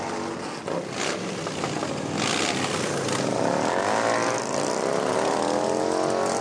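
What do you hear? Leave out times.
Several Harley-Davidson motorcycles riding slowly past one after another, engines revving, their pitch rising and falling as each bike goes by.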